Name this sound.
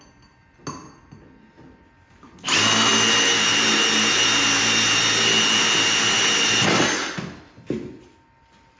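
power drill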